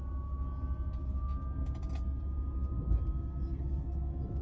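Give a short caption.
Öresundståg electric multiple-unit train running, heard from inside the passenger car: a steady low rumble with the electric traction motors' whine climbing slowly in pitch as the train gathers speed.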